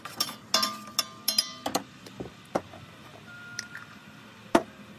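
Metal spoon clinking against the side of a stainless steel cooking pot while stirring soup: a quick run of ringing clinks in the first two seconds, then a few scattered single taps.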